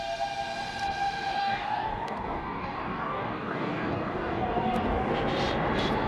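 R160 subway train pulling out of the station: its traction motors whine and climb in pitch as it gathers speed, while wheel and rail noise grows steadily louder.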